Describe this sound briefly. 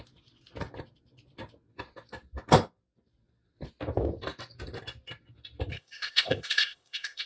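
Metal parts of a small vintage balance scale clicking, clinking and knocking as they are handled and fitted onto the scale's base by hand. The knocks come at irregular intervals.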